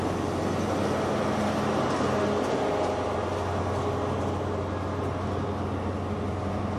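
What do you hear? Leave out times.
Class 43 HST power car's diesel engine running alongside the platform.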